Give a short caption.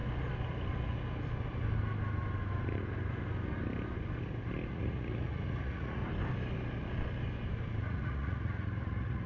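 2019 Suzuki King Quad 750's single-cylinder four-stroke engine running steadily under way on a dirt trail.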